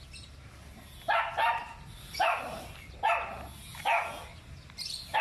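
A dog barking angrily over and over, about once a second, starting about one and a half seconds in, with some barks coming in quick pairs.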